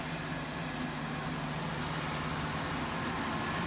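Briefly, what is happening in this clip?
CrossCountry Class 170 Turbostar diesel multiple unit moving off and passing, its underfloor diesel engines giving a steady low drone over the noise of the train on the track, growing slightly louder as it comes by.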